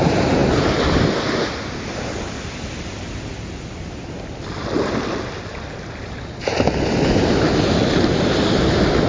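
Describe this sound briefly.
Ocean surf washing onto the beach, mixed with wind buffeting the microphone.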